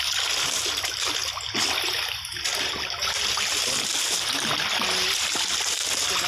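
Water splashing and sloshing as several people wade chest-deep through a river, an irregular patter of small splashes with no single loud one. Faint voices sit in the background.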